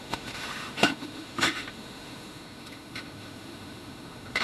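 Camp cookware clinking and knocking as a cookpot is handled and set on a gas canister stove, about five sharp knocks with the loudest two close together about a second in, over the steady hiss of the stove's burner.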